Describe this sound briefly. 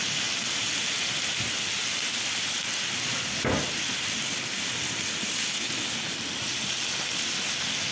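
Pieces of goose meat sizzling steadily on a hot sac, an iron griddle over a wood fire.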